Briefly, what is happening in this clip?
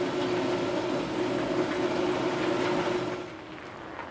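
Electric garage door opener running as the door rises.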